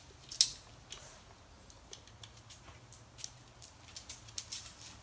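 Hand tools and small hardware being handled during work on a motorcycle's rear shocks: two sharp clicks in the first second, then scattered lighter clicks, over a low steady hum.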